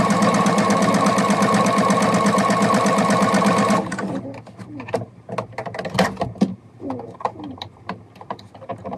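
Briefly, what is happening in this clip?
Electric sewing machine stitching fabric at a steady fast speed.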